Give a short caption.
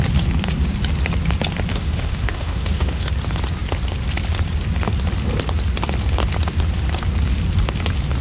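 Rain falling, with many scattered sharp drop ticks over a low steady rumble.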